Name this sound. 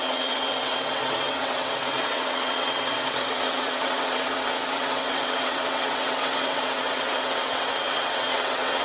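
CNC router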